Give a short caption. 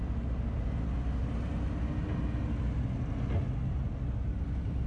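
Diesel engines of a Volvo crawler excavator and dump trucks running steadily, with scattered knocks as the bucket drops soil into a truck's steel bed.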